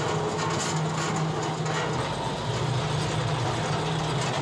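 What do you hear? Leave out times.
Motor of a small borehole drilling rig running with a steady low hum.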